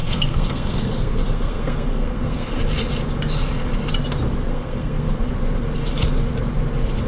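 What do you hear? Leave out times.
Whittling knife slicing thin shavings from a basswood figure: a run of short, irregular scraping cuts with crisp clicks.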